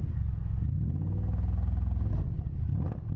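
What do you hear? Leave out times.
Mercedes-AMG C63 507 Edition's 6.2-litre V8 heard through an aftermarket exhaust with the resonators deleted.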